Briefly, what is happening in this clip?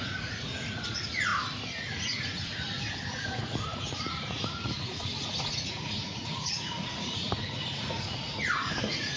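Dense, continuous chorus of many caged birds chirping and squawking at once, with a few sharp calls that fall in pitch.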